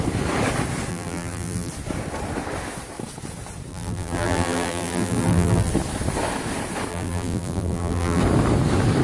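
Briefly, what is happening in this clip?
Wind buffeting the microphone while skiing downhill.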